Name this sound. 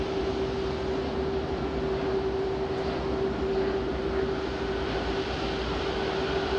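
jet aircraft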